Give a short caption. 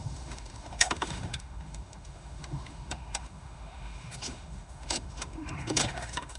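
BMW CCC navigation unit's sheet-metal case being slid by hand out of its dashboard slot: scraping and light metallic rattling, with a few sharp clicks and knocks.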